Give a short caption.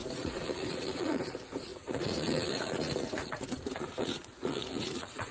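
Industrial gutter vacuum running with a steady rushing hiss as its wand sucks debris out of a roof gutter.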